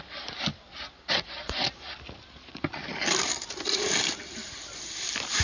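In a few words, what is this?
handling objects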